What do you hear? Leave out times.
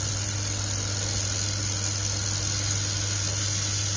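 Datyso 1000 W handheld laser welder working a weld.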